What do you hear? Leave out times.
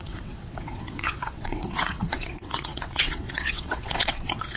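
Close-miked chewing of a fresh cube of Hubba Bubba Max Original bubble gum: a soft thump as it goes into the mouth.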